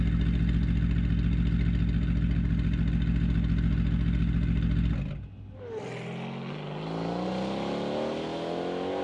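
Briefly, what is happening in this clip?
Mercedes-AMG GT R twin-turbo V8 with an Fi exhaust, idling steadily for most of the time.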